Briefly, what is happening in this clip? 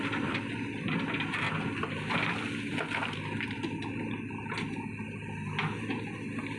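A JCB 3DX backhoe loader's diesel engine runs steadily under load while the backhoe bucket digs into broken rock and swings it over a truck bed, with stones knocking and clattering against each other and the steel bucket.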